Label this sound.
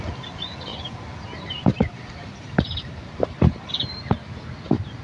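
birds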